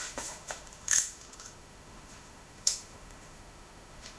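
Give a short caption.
Close-up eating sounds of a person working through boiled seafood by hand: scattered sharp clicks of lip smacks, sucking and chewing.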